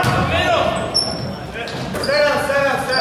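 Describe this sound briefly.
A basketball being dribbled on a hardwood gym floor during live play, with indistinct shouting from players and spectators in the gym.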